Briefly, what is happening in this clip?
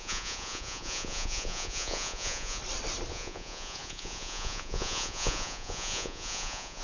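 Wooden-backed whiteboard duster wiping across a whiteboard in repeated rubbing strokes.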